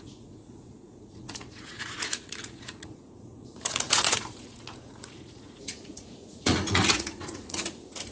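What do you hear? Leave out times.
Baking parchment paper crinkling and rustling in several bursts.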